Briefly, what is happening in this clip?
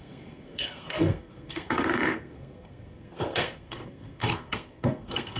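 Irregular handling noise close to the microphone: short clicks, rubs and brief scrapes.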